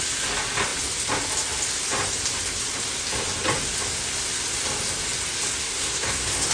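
Vegetables sautéing in a frying pan, a steady sizzle, as a silicone spatula stirs them, with a few light scrapes and taps of the spatula against the pan.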